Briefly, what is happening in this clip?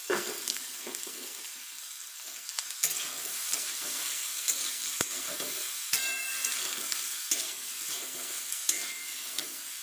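Boiled chickpeas and potato sizzling in hot oil in a steel kadai. A metal spatula stirs and scrapes them, clicking often against the pan.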